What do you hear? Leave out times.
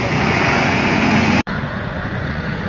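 Coach engine running as the bus pulls away, over steady busy road traffic.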